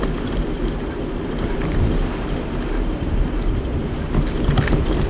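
Sea waves washing on the shore with wind rumbling on the microphone, and a few faint ticks.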